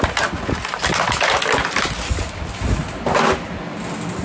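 Clear plastic blister tray and cardboard insert of an action-figure package crinkling and crackling as they are handled and pulled apart, with a louder crackle a little after three seconds in.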